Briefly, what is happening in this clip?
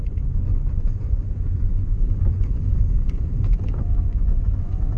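A car being driven, heard from inside the cabin: a steady low engine and road rumble with frequent small clicks and knocks.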